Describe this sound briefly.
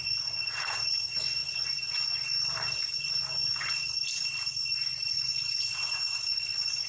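Steady high-pitched insect drone, one unchanging tone with an overtone, with a few faint rustles scattered through it.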